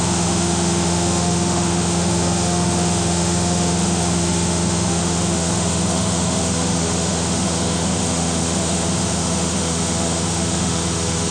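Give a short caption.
Cessna 172's piston engine and propeller droning steadily in cruise, heard inside the cabin, over a steady hiss of rushing air.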